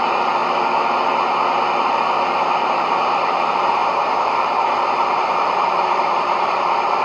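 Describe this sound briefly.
Class 68 diesel engine sound (JMC sound file) played by a model locomotive's DCC sound decoder through a small EM1 speaker and a bass-enhanced speaker: the engine idles with a steady hum.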